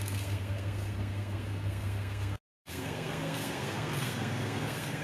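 Steady low hum and background noise of a shop interior. It drops out for a moment about two and a half seconds in, then carries on with a hum at a different pitch.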